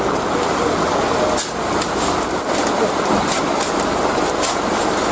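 Heavy rain pouring down, a steady hiss with sharp taps of drops striking close by every so often.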